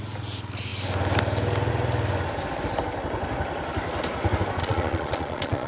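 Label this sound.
motorcycle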